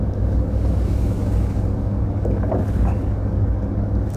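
A man sipping whisky from a small tasting glass: faint mouth and swallowing sounds over a steady low room hum, then a light click near the end as the glass is set down on the table.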